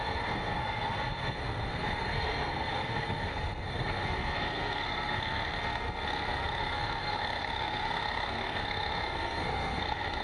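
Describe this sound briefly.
ATV engine running steadily as the quad rides along a dirt trail, heard up close from a camera on its front rack, with no let-up.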